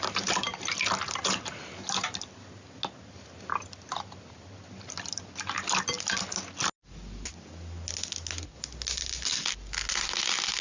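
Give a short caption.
Hands squeezing, poking and stretching slime: sticky pops, clicks and crackles in quick runs. Several kinds of slime follow one another, from a thick butter slime to a clear glossy slime and a soft clay-topped slime.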